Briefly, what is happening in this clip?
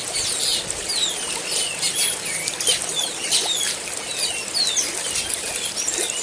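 Shallow river running over rocks, a steady rush of water.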